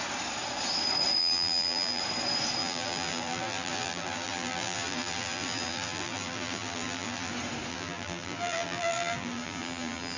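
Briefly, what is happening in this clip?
Single-car JR diesel railcar running into a station and braking, its engine and wheels on the rails steady.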